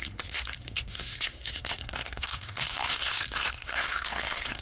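Foil wrapper of a hockey trading-card pack crinkling and tearing open by hand, a dense crackle that is loudest past the middle.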